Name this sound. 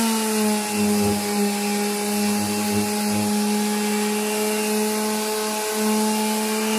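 orbital sander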